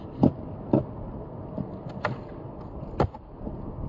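Skateboard on concrete flat ground: a few sharp knocks of the tail popping and the board landing, about four in all spread over the few seconds, over a steady low background rumble, as the skater tries flat-ground tricks such as a switch pop shove-it.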